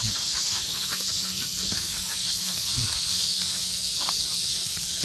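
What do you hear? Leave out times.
A steady, high-pitched insect chorus from the vegetation, with faint scattered scuffs and sniffing from two leashed dogs walking beside it.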